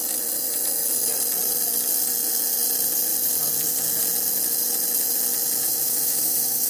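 Shorted control board in an old ICP gas pack furnace sizzling steadily as it arcs, a loud even hiss with a faint buzz beneath it. The sound is the sign of the board shorting out and burning.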